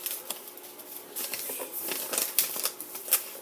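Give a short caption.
A sheet of paper being folded and creased by hand: irregular rustles, crinkles and light taps.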